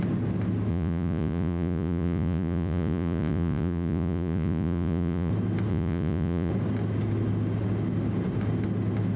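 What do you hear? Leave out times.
Steady cabin noise of a Boeing 767-300 airliner taxiing, its jet engines at idle: a deep even hum with a faint thin high whine over it.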